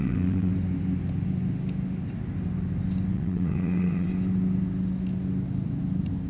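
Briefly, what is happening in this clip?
A steady low motor drone, like an engine running.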